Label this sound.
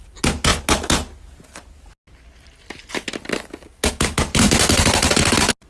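fidget toys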